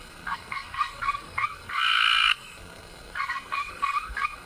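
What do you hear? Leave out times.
Cope's gray tree frog (Hyla chrysoscelis) male giving its advertisement call.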